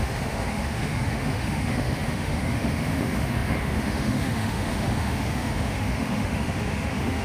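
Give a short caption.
Shallow stream water running steadily over a rocky bed, an even wash of water noise.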